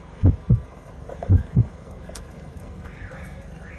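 Footsteps of someone walking while holding the camera, heard as dull, heavy low thumps coming in two close pairs in the first two seconds, then a low steady hum.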